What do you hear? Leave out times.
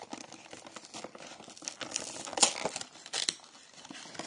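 A cardboard Easter egg box being opened and handled: card flaps and the inner card tearing, scraping and rustling in irregular bursts with sharp clicks. There is also the crinkle of the egg's thin foil wrapper as it is pulled out and turned in the hands.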